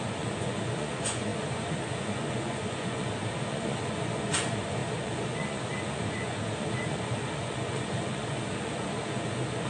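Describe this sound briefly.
Steady low-pitched rushing hum of a fan, with three faint clicks spaced through it.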